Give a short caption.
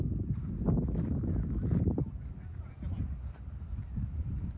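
Wind buffeting the microphone: a low, gusty rumble that rises and falls throughout.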